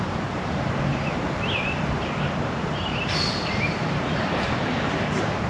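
Steady wind rumble on the microphone, with a few faint high chirps, likely birds, in the first half.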